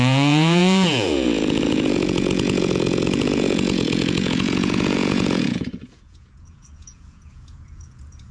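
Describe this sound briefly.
Two-stroke chainsaw cutting into an oak stump at full throttle.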